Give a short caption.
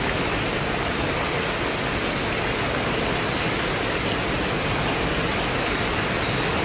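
Heavy tropical rain pouring steadily onto foliage and a roof, with water streaming off the roof edge; an even, unbroken hiss.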